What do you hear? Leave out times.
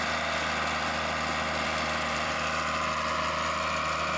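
John Deere 4640 tractor's turbocharged six-cylinder diesel engine running steadily while pulling a grain cart.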